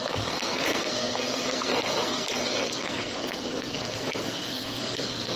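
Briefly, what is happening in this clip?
Wooden toy train cars rolling along wooden track, with light rattling and a few sharp clicks as the wheels cross the track.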